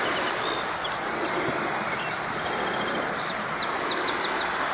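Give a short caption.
Steady rush of running stream water.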